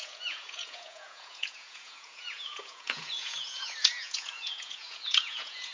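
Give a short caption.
Birds chirping, many short calls sliding up and down, with sharp clicks now and then from fingers working rice against steel plates.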